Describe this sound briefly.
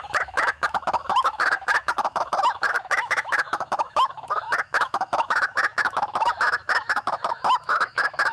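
White-breasted waterhens calling: long bouts of loud, rapid, repeated croaking notes.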